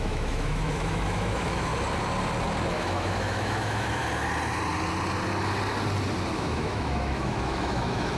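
Isuzu Erga city bus's diesel engine running as the bus approaches and turns past close by, a steady low drone with tyre and traffic noise.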